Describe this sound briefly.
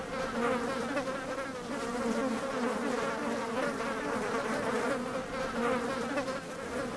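A large swarm of flies buzzing loudly: a dense, steady drone with a low hum and its overtone.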